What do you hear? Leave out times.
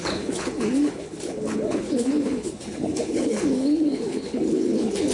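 Domestic pigeons cooing over and over, several low warbling coos overlapping, with a few light clicks among them.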